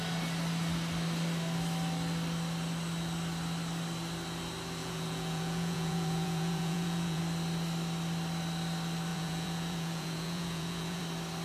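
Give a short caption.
Steady machine hum with a constant low drone, from a powered-up Mazak CNC turning center standing idle.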